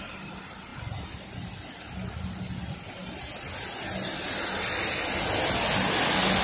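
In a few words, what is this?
car tyres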